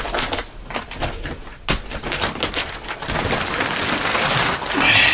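Plastic wrap on a compressed memory foam mattress crinkling and rustling as it is handled and unrolled, with a run of sharp crackles and one loud click about one and a half seconds in, then steadier rustling.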